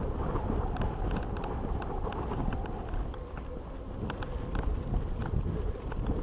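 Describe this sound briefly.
Wind buffeting the microphone of a camera riding along on a mountain bike, a loud, steady low rumble. Scattered sharp clicks and knocks from the bike rattling over the rough dirt track run through it.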